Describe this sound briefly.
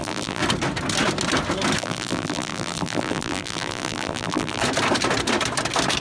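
Hail and heavy rain drumming on a car's roof and windows, heard from inside the car.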